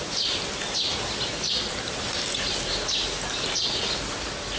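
A bird chirping repeatedly, short high notes that fall in pitch, a little under two a second.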